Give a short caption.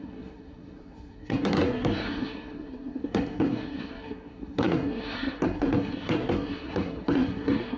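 Fireworks display.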